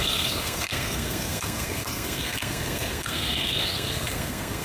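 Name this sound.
bird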